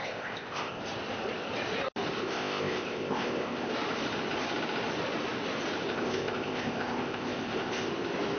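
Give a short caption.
Moving passenger train heard from on board: the steady rumble and rattle of the cars running on the track, with wheels clicking over rail joints and a faint steady whine underneath.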